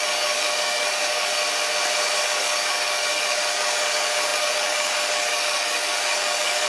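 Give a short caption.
Vertical milling machine running.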